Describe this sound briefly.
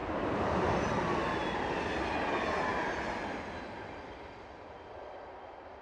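Stadler KISS double-deck electric multiple unit passing at speed.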